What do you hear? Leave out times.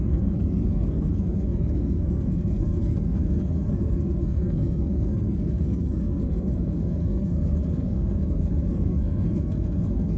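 Steady rumble of a jet airliner's engines and airframe heard from inside the cabin as the plane taxis.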